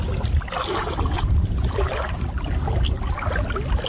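Water sloshing and swirling irregularly around bodies wading through waist-to-chest-deep water, with a low, uneven rumble underneath.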